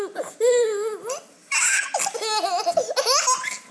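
Baby laughing: a run of short, high-pitched giggles and squeals, with a breathy burst about halfway through and a rising squeal near the end.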